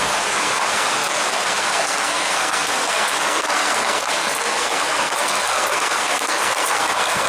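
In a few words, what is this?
rain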